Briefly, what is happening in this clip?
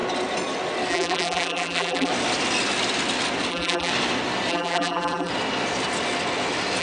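Freight train with diesel locomotives passing at close range, with freight cars rolling by on the rails and steady high-pitched tones over the rumble.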